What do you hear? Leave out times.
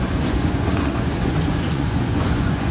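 Moving escalator running: a steady low rumble from the steps and drive, with a few faint irregular clicks.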